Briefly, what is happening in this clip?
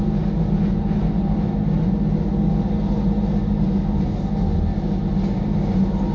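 Wengernalpbahn rack railway train running, heard from inside the carriage: a steady electric motor hum over the rumble of the running gear.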